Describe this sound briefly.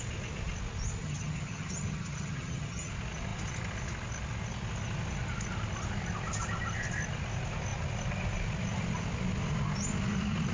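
Outdoor garden ambience.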